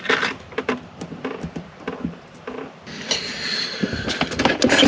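Hands at work fitting an electrical switch: rustling, with scattered clicks and knocks. From about halfway through, the rustling thickens and the clicks and knocks come quickly, loudest near the end.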